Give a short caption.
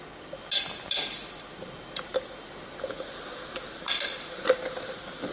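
A few scattered clicks and rustles.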